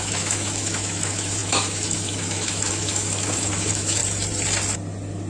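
Food frying in oil in a pan, a steady crackling sizzle, with a single knock about one and a half seconds in; the sizzle cuts off abruptly about four and a half seconds in.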